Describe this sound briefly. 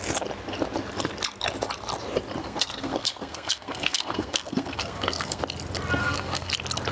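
Close-miked chewing of soft steamed pork skin, a steady run of mouth clicks and smacks.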